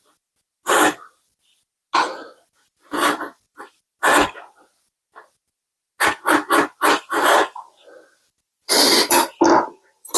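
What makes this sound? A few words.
metal file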